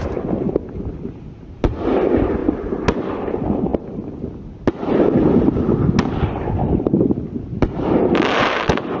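Pyrostar Chroma 5-inch XL canister shells firing in a demo: sharp bangs about once a second, with a rushing hiss between them.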